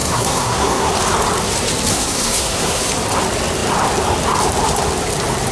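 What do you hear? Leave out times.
Dry autumn leaves rustling.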